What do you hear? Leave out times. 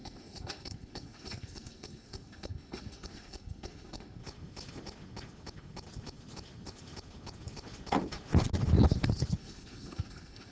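Irregular light clicks and knocks of people moving and handling things in a classroom.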